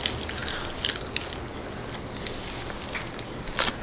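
Crisp roasted seaweed snack sheets crackling and crunching as they are handled and eaten: a run of small irregular crackles, with a louder cluster near the end.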